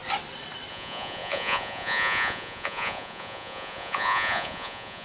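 A few light clinks of a metal spoon against a cup and a steel bowl while water is spooned into rice flour. Two short, harsh animal calls come about two seconds in and just after four seconds in.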